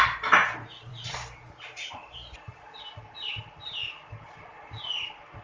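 A metal spatula clattering against a metal wok for about a second, the loudest sound. Then a small bird chirps repeatedly in the background, a short falling note about every half-second.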